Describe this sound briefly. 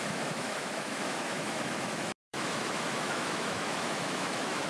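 Muddy floodwater rushing in a swollen river in full spate.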